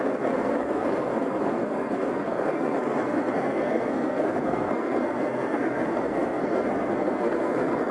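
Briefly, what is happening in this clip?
Air rushing past the microphone on a Highlander light plane gliding with its engine off and propeller stopped: no engine sound, only wind.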